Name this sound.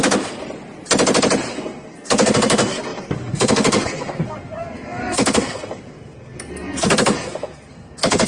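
machine gun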